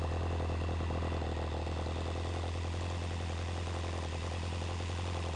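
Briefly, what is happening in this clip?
OS FT 120 Gemini four-stroke flat-twin model aircraft engine running steadily at high speed with its propeller turning, on its first run.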